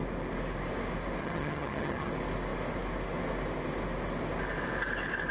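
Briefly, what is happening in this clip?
Steady engine noise from idling military vehicles.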